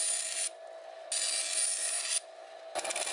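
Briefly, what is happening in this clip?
Band saw running.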